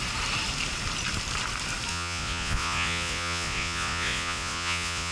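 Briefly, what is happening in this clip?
A distant bus fire: a steady hiss with faint scattered crackles, the sound of a city bus burning down the street.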